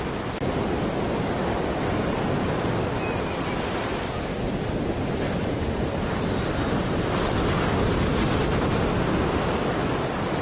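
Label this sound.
ocean waves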